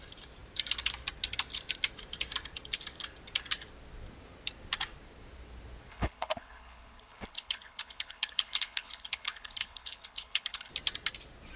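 Typing on a computer keyboard in two runs of rapid keystrokes, with a few single clicks in the pause between them.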